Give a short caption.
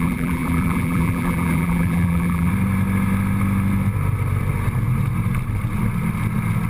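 A vehicle's engine drones steadily while it is under way, heard with road and wind noise.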